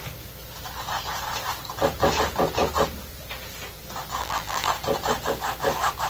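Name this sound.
paintbrush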